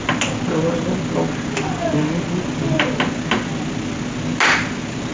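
Mouth sounds of someone eating a fish taco: small wet clicks and lip smacks while chewing, with one sharp, louder smack about four and a half seconds in.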